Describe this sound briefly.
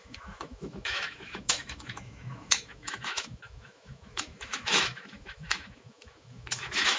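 Small magnetic balls clicking and snapping against one another as they are pressed and rolled into rows, in irregular clicks and short rattles.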